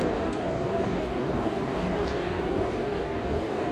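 Steady outdoor background rumble at a football pitch, with faint distant voices of players, and a brief sharp thud about a third of half a second in.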